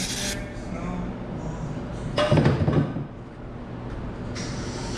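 An aerosol spray can hissing as cleaner is sprayed onto a steel oil pan, cutting off about half a second in. A short, loud knock follows about halfway through as the pan is handled, and a fainter hiss starts again near the end.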